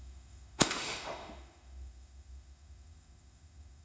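A single rifle shot from a Marlin 1894 lever-action rifle chambered in .45 Colt, about a second in, trailing off in a short echo.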